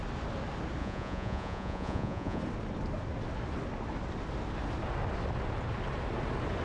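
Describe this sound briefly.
Steady rumble with wind noise on the microphone, unbroken and even in level.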